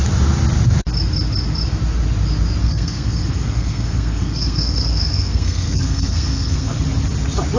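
Insects chirping in short runs of rapid, high-pitched pulses that come and go several times, over a steady low background of outdoor noise, with a few faint clicks.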